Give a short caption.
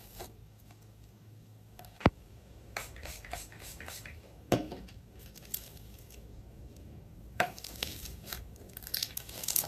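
Marshmallow floam slime, melted and sticky, being pulled and squished out of a plastic deli container by hand.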